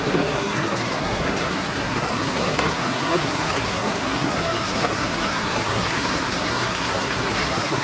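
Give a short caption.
Steady rushing of a shallow mountain stream running over stones.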